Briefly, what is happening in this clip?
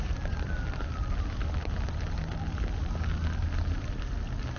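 Emergency vehicle siren wailing.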